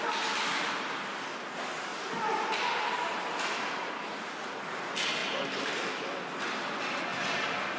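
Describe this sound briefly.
Ice hockey game heard from rinkside in a large echoing arena: repeated sharp thuds of pucks, sticks and players hitting the boards, with indistinct shouts from players.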